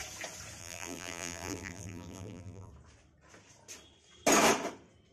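Kitchen tap running water into a sink, tapering off about two and a half seconds in, followed by one short loud burst of noise about four and a half seconds in.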